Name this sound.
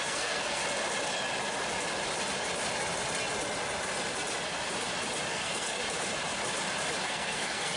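freight train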